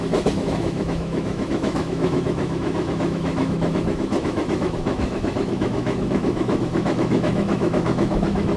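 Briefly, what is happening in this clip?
Train running along the track: a steady rumble with rapid rattling of the wheels and carriages.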